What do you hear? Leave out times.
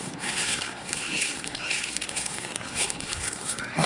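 A dry fallen leaf crinkled and crushed between the fingers close to the microphone: a dense, irregular run of crisp crackles.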